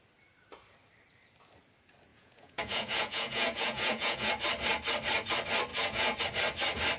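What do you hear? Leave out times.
Wood being worked: intermittent scraping and rubbing.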